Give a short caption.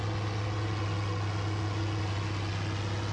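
International 1256 tractor's turbocharged six-cylinder diesel running steadily under load, together with the New Holland 790 forage harvester chopping standing corn and blowing it into the wagon.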